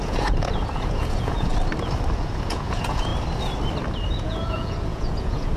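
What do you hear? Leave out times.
Footsteps through grass.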